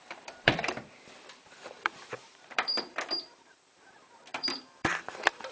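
Irregular clicks and knocks from handling the door of a Hotpoint Ultima WT960 front-loading washing machine, with a sharp clunk just before the end as the door is pushed shut.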